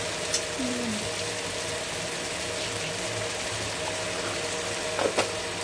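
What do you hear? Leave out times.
Spice-coated potatoes frying in oil in a steel kadai, a steady sizzle.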